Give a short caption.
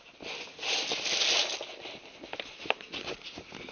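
Camper awning fabric rustling and crinkling as it is worked along the awning rails, with scattered clicks.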